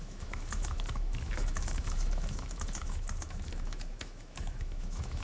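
Irregular rapid clicking of typing on a computer keyboard, over a low steady hum.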